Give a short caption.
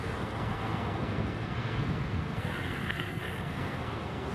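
Steady rush of wind and wheels rolling over asphalt at speed on a downhill skateboard run.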